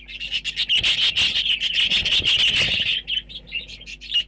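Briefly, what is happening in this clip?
Budgerigars chattering and warbling in long, fast runs: a male budgie's courtship chatter.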